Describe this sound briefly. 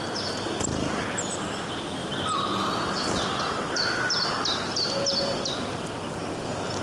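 Small birds chirping and twittering, with a few sharp knocks.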